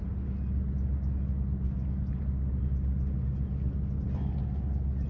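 A steady low engine hum with a deep, unchanging drone.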